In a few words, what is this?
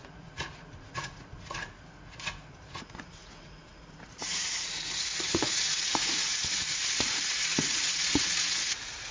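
frying pan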